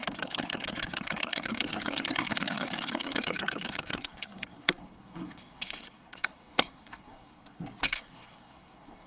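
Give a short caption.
Willcox & Gibbs hand-cranked chain-stitch sewing machine stitching through fabric.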